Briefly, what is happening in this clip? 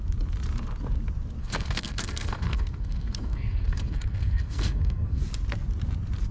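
Wind buffeting the microphone as a steady low rumble.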